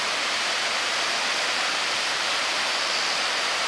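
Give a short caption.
Naramata Dam's spillway discharging floodwater after heavy rain: a steady, even rush of water pouring down the concrete chute and into the swollen river below.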